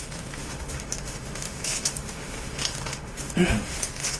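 Foil wrappers of Panini Prizm basketball retail card packs crinkling quietly as hands handle them.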